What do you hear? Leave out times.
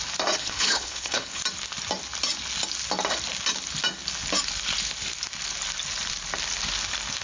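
Food sautéing in hot oil in a pan, a steady sizzle.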